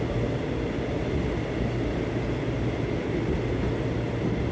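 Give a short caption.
Busan Metro Line 1 subway train, a thyristor-chopper car, running steadily through a tunnel as heard inside the passenger car: an even rumble of wheels and running gear with a faint steady whine over it.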